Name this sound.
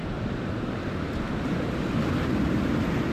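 waves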